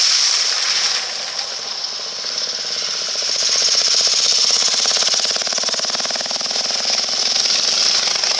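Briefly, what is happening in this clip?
Vintage and classic motorcycle engines running as the bikes ride one after another through a shallow ford, with water splashing under the wheels. The sound swells several times as each machine passes.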